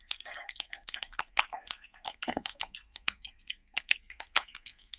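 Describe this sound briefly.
Cat chewing and tearing at raw meat, close-miked.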